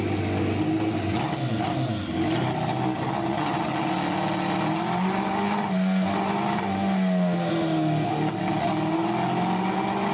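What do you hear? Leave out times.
Turbocharged Suzuki Hayabusa inline-four drag bike engine running on a dyno, held at a steady speed.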